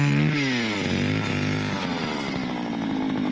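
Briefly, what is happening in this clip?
A small petrol engine revs up and holds at high, steady revs.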